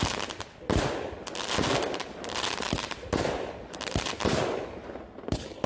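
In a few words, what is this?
firework cake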